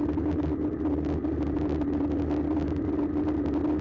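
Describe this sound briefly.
Loud, steady rush and rumble of a road bicycle ride picked up by a bike-mounted camera: wind on the microphone and tyre noise, with a steady drone throughout.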